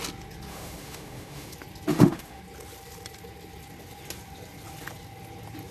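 A cardboard box and hand tools being handled on a concrete floor: a light click, then one dull thud about two seconds in, over a faint steady hum.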